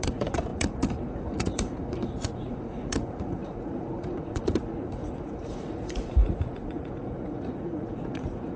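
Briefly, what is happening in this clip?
Typing on a computer keyboard.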